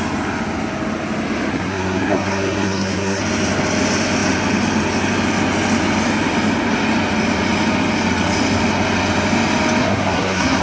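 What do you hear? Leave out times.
Liebherr 954 demolition excavator's diesel engine running steadily.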